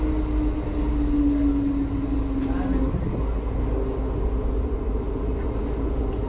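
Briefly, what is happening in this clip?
HermeLijn low-floor tram running on street track, heard from the cab: a steady rumble of wheels and running gear.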